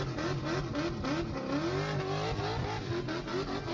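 Car doing a burnout: the engine revs up and down over and over, against the loud, continuous rush of a spinning tyre.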